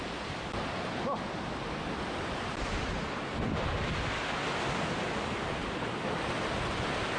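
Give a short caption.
Ocean surf washing and breaking against sea-cliff rocks, with wind rumbling on the microphone.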